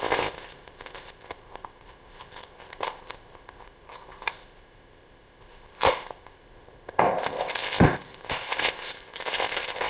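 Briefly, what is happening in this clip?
Plastic bags and styrofoam packing inserts rustling and crinkling in irregular spells as items are lifted out of a box, with quiet gaps between them.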